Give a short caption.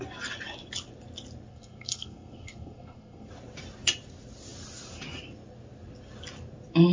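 Close-up mouth sounds of someone chewing soft food (collard greens and mac and cheese), with faint wet smacks and clicks scattered throughout.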